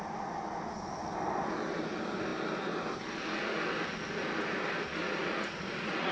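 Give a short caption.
Two Bernzomatic TS-4000 propane torches firing into a small crucible kiln with a steady roaring hiss.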